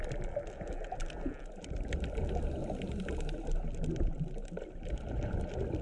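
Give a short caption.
Scuba regulator breathing recorded underwater: exhaled air bubbling and gurgling out of the regulator.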